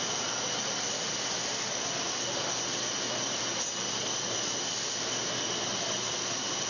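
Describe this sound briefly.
Small combat robots' electric drive motors whining steadily under load as the two robots push against each other, a rushing noise with two steady high tones.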